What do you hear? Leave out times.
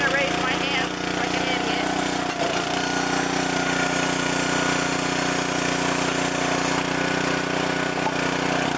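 A small petrol engine running loudly at a steady speed.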